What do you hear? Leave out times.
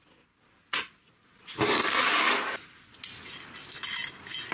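Metalworking at a bench.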